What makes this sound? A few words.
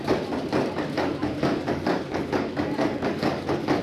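horse hooves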